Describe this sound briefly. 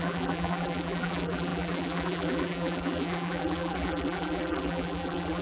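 Makino A51NX CNC horizontal machining center running: a loud, steady mechanical hum over a constant hiss.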